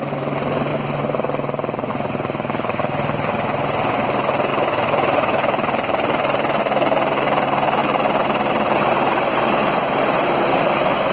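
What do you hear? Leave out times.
Firefighting helicopter hovering low over a river while its slung bucket fills with water: the steady beat of the rotor and the turbine engine's running.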